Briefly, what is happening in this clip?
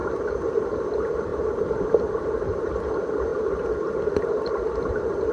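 Creek water running, heard from a camera submerged on the stream bed: a steady, muffled rush with a few faint clicks scattered through it.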